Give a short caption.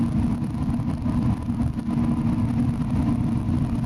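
Cabin noise of a long-distance bus at highway speed: a steady low drone of engine and tyres on the road.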